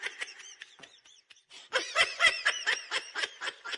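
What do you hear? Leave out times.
A person laughing in a fast run of short, high-pitched giggles.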